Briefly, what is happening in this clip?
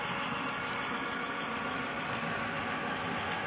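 Model freight train running past behind two diesel locomotives.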